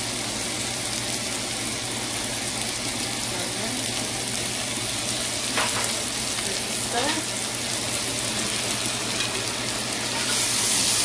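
Diced Spam, bell peppers and onions sizzling in a cast iron skillet. There are a couple of light knocks midway; near the end the sizzle grows louder with sharper clicks as a spatula stirs the pan.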